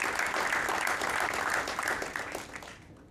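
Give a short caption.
A small audience applauding.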